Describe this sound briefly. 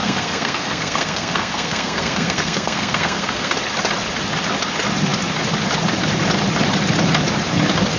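Thunderstorm: steady rain falling with scattered drop ticks, and low rumbles of thunder that swell and fade.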